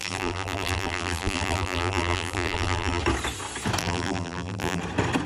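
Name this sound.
garbage truck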